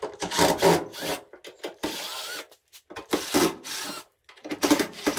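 Cordless drill backing screws out of a dryer's sheet-metal cabinet, in four short runs of about a second each with brief pauses between.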